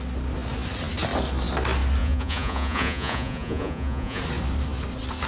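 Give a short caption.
Crayon and paper handling: scratchy rubs on the paper and scattered clicks of crayons against the crayon tray, over a faint steady low hum.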